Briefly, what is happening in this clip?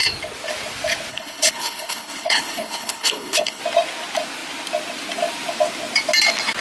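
Metal poles clinking and knocking as they are drawn out of a backpack and handled.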